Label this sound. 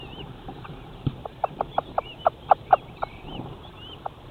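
owl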